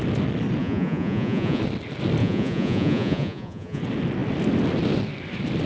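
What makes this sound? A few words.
wind noise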